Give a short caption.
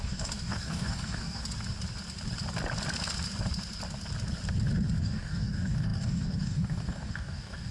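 Mountain bike riding fast down a dirt trail, heard from an action camera mounted on the rider or bike. Wind buffets the microphone, the tyres rumble over dirt and stones, and the bike rattles.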